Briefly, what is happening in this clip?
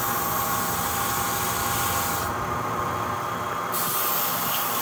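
Hand-held sandpaper pressed against a padauk knife handle spinning on a small wood lathe: a steady rushing hiss of sanding over the even hum of the lathe motor.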